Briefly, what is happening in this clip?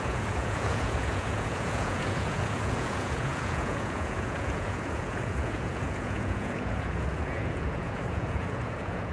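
Fountain jets and sprays falling into a basin, a steady splashing rush of water.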